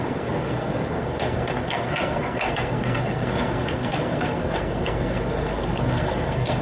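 Light, scattered clicks as a fork cap is threaded by hand onto the top of an upside-down motorcycle fork tube, over a steady low hum.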